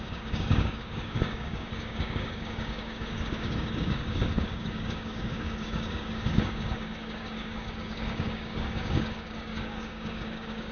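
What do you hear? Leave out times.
An engine running steadily with a constant hum, with scattered low thumps and knocks.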